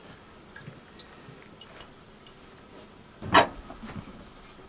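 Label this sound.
utensil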